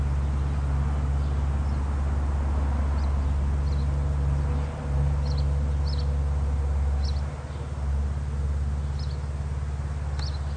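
Small birds giving short high chirps, about a dozen scattered through, over a steady low rumble.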